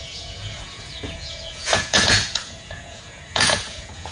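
A few light metallic clinks of limited-slip differential parts, the clutch plates and side gears, being handled as they are oiled: two close together about two seconds in, and one more a second or so later.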